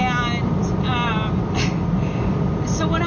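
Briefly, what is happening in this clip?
A woman's voice in a few short phrases over a steady low rumble inside a truck cab, the truck's engine running.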